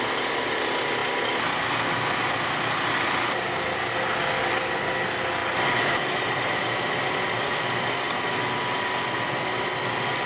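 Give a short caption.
Cider mill machinery running steadily: the hydraulic rack-and-cloth cider press and its pumps hum and whine, with a few fixed high tones over a low rumble. The mix of machine sounds shifts abruptly several times.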